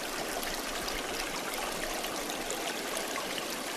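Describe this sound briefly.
Shallow river water rushing steadily over stones and gravel, an even continuous stream sound.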